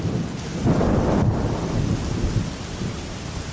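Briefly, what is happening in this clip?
Heavy rain pouring steadily, with thunder rumbling through it several times.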